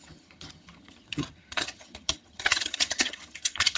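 Hands handling small objects and plastic packaging on a tabletop: a dull knock about one and a half seconds in, then a quick run of small clicks, taps and crinkles.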